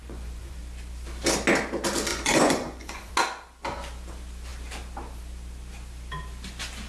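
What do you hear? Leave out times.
Wooden blocks, a plywood workpiece and rapid-action clamps being handled and set on a work table.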